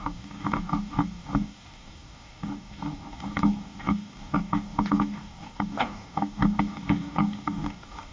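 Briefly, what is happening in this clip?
Underwater camera hanging beneath the ice, picking up runs of small clicks and knocks with quiet gaps between them.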